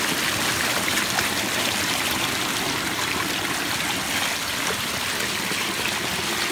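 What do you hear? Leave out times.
Water of a backyard pondless waterfall pouring over a face of stacked rocks and splashing onto the stones below, a steady, even rush of falling water.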